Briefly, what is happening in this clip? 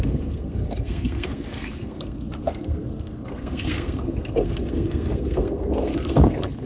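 Wind buffeting the microphone as a steady low rumble.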